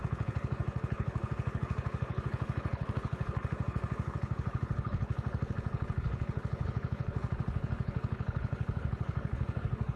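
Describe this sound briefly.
An engine running steadily at an even speed.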